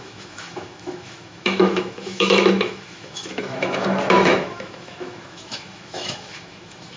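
Plastic funnel and plastic bottle handled on a kitchen counter: a few hollow plastic knocks and clatters, the loudest about halfway through, then only faint small clicks.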